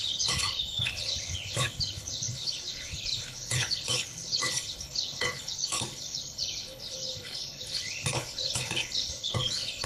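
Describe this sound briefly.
Metal fork stirring and tossing grated beetroot salad in a glass bowl, clinking against the glass many times at irregular intervals. Steady chirping of many small birds runs underneath.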